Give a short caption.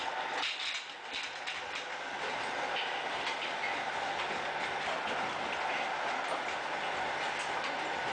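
Automatic bottling line running: a steady mechanical clatter of the conveyor, with frequent clicks and clinks from glass bottles being pushed along it.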